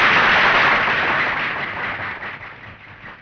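Audience applauding, strongest at first and dying away over the last couple of seconds.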